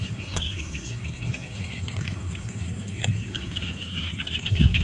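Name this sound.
insects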